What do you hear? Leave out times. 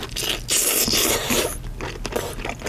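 Close-miked eating of cooked king crab leg meat.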